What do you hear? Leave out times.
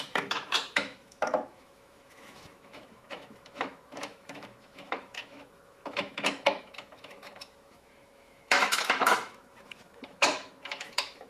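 Hand tools working the 13 mm mounting bolts and nuts of a washing machine motor.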